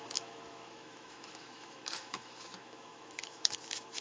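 Trading cards and a foil booster pack handled on a playmat: a few faint, short clicks and rustles, with a quick cluster of them near the end.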